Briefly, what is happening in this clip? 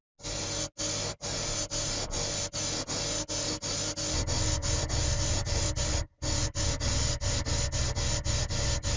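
Airbrush spraying paint onto a plastic test spoon.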